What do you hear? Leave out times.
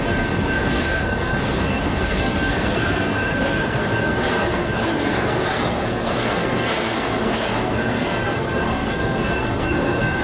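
Emergency vehicle siren wailing.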